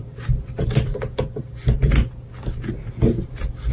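Small scissors snipping through fabric and batting along an edge, a run of short, irregular snips, the sharpest about one and two seconds in.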